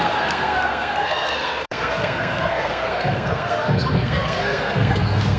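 Crowd voices and chatter echoing in a school gymnasium during a basketball game. The sound cuts out for an instant about one and a half seconds in, and several low thuds follow in the second half.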